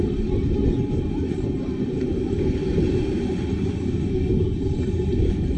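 Steady low rumble of wind buffeting the microphone.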